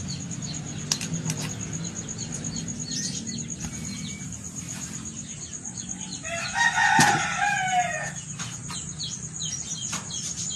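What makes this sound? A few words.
rooster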